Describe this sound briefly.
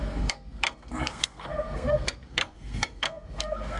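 Ratchet of a hand torque wrench clicking in short runs of strokes while tightening the oil filter housing bolts on a Unimog engine.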